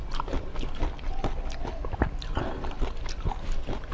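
Close-miked biting and chewing of a peach-shaped jelly: wet mouth sounds with a dense, irregular run of small sharp clicks and crackles.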